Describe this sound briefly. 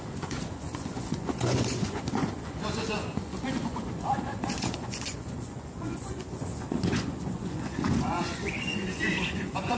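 Football being kicked on an artificial-turf pitch.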